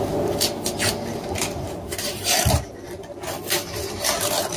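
Small kitchen knife paring the dry skin off an onion: faint, irregular scrapes and clicks of the blade on the onion, with one soft knock near the middle.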